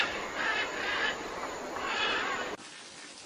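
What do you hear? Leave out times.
Wild birds chirping and calling.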